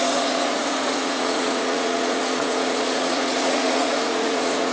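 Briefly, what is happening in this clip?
Honda PCX scooter engine droning at a steady cruising speed, with wind and road noise rushing over the handlebar-mounted microphone.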